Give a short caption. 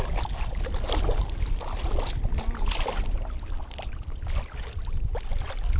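Steady wind rumble on an action camera's microphone, with water splashing and sloshing in a shallow bay as a small hooked fish is reeled to the surface and lifted out.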